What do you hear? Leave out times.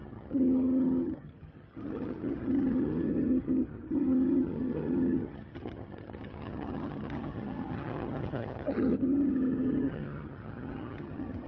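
Dirt bike engine revving up and down in repeated short bursts as the throttle is opened and closed, with quieter off-throttle dips between.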